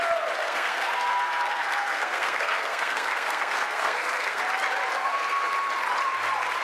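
Audience applauding, a dense steady clapping, with a few drawn-out cheers over it.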